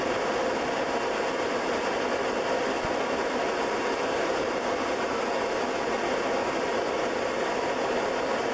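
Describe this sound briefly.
Short Tucano's Garrett TPE331 turboprop engine and propeller in flight, a steady, unchanging drone.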